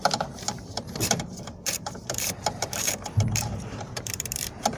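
Ratcheting screwdriver clicking in quick, uneven runs as a bolt holding the fuse block under the dashboard is unscrewed.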